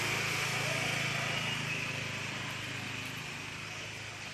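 A motorbike engine running as it passes by, its hum fading as it moves away.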